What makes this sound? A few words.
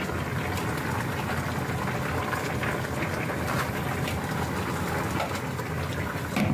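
boiling stew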